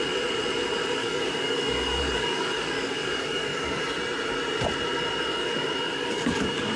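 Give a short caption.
Hair dryer blowing steadily, a constant rushing noise with a high whine.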